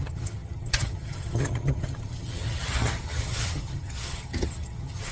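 Steady low hum of a car with the engine running, heard inside the cabin, with a few light knocks and clicks.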